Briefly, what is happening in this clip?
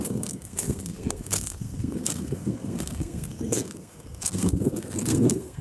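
Footsteps crunching on beach pebbles at a walking pace, each step a sharp crunch, with wind rumbling on the microphone.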